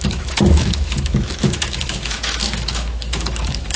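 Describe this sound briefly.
Peeled willow wicker rods being woven by hand: a dense, irregular clicking, tapping and rustling as the rods are pushed and knocked against each other and the stakes.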